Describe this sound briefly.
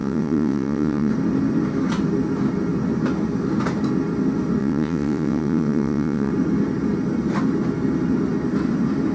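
Gas forge burner running with a steady, deep rushing noise.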